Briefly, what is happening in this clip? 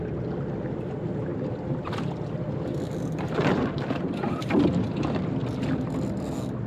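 Water splashing and lapping around a small plywood sailing skiff, with occasional knocks from gear moving in the boat.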